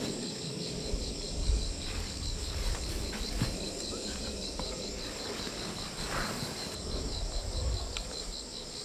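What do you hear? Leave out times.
Steady chorus of forest insects: a high, evenly pulsing trill with a higher steady drone above it, under a low rumble.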